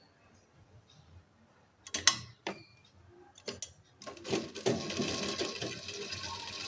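Sewing machine: a few sharp clicks and knocks, then from about halfway through the machine runs steadily, stitching a seam.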